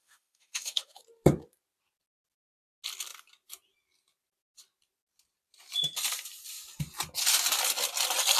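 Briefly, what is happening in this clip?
Aluminium foil crinkling and crackling as it is folded and wrapped tightly around ears of corn, in two spells with a quiet pause between.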